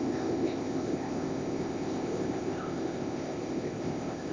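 A steady, even mechanical drone, like machinery running continuously.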